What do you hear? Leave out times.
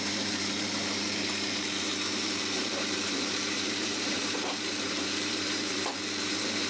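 Metal lathe running with its belt-driven spindle turning a 304 stainless steel shaft, giving a steady electric-motor hum and drive whir.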